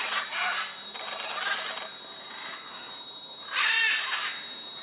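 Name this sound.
macaw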